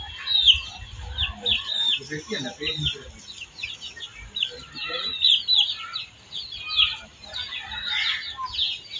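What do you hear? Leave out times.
Young chickens peeping.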